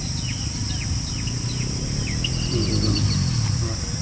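Outdoor ambience: birds chirping with quick, short falling calls over a steady high insect drone, with a low rumble underneath.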